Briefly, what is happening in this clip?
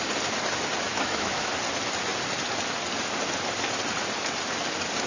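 Heavy rain falling steadily on trees and flooded ground, a constant, even hiss that does not let up.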